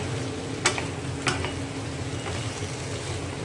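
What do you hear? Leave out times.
Tofu cubes, green chilies and onion sizzling in a nonstick frying pan while being tossed with two wooden spatulas, with scattered sharp clicks of wood knocking the pan.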